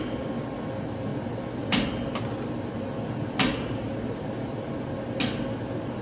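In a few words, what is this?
toy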